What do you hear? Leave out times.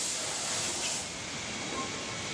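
Automatic facial-mask cartoning machine running.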